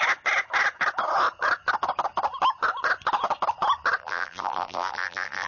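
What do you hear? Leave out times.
White-breasted waterhen calls.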